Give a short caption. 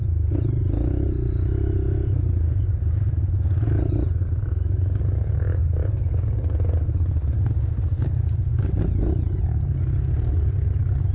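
Trail motorcycle engine running steadily while riding, its pitch rising and falling in stretches, with occasional knocks.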